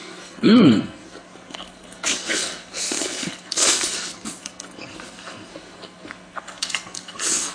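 Close-miked chewing and slurping of food, in wet bursts every second or so. About half a second in comes a short voiced sound that rises and then falls in pitch. It is the loudest moment.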